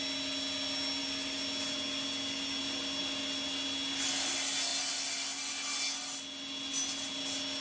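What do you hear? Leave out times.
Woodmaster 1.7 m double-end cut-off saw, its two circular-blade motors running with a steady hum.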